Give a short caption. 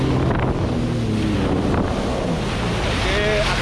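Sea-Doo jet ski running under way, its engine pitch stepping up and down several times as the throttle changes, with water rushing and spraying in the wake and wind buffeting the microphone.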